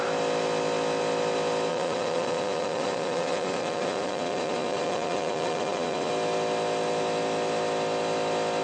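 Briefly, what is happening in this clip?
CNC pen-plotting machine running as it draws with a fountain pen: a steady motor hum with several held tones.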